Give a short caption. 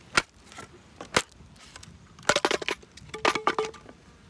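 Scattered sharp snaps and knocks of dry wooden sticks being broken and stacked for a cooking fire.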